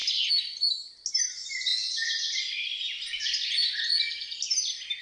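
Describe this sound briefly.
Several songbirds singing over one another in a dense chorus of chirps and rapid trills.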